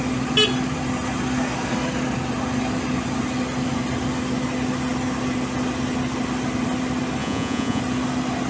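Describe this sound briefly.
A heavy diesel engine runs steadily at a constant idle.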